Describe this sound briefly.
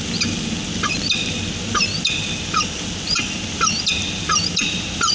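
Peregrine falcon calling.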